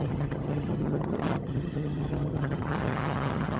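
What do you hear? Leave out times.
Loud, steady wind rumble buffeting the microphone of a camera moving at speed.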